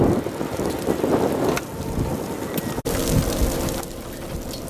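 Thunderstorm rain and gusty wind buffeting the microphone in uneven rumbling gusts, with a brief drop-out about three seconds in.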